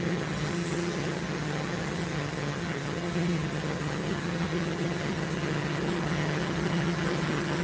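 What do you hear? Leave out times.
TTC Line 1 subway train pulling out of a station platform: a steady electric hum over the rumble of the train.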